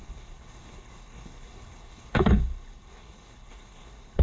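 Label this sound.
knock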